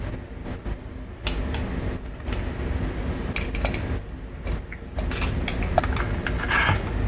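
Light scattered clicks and metal clinks of engine parts being handled as the clutch outer basket is fitted onto the shaft of an open two-stroke dirt bike crankcase, with a short run of clinking about six and a half seconds in, over a low steady hum.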